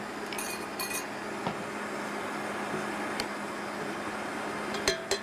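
Electric stand mixer running steadily, mixing tart dough, with a few light clinks of a spoon and dishes: a cluster about half a second in, one in the middle and a couple near the end.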